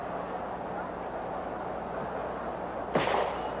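Steady murmur of a stadium crowd, then a single starter's pistol shot about three seconds in, signalling the start of the race.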